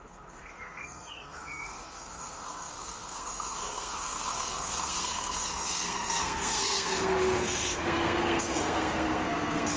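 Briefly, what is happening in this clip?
Västtrafik X61 electric multiple unit approaching and running past along the platform.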